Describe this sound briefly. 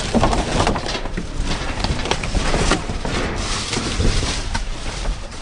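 Cardboard boxes and plastic bags being rummaged through by gloved hands.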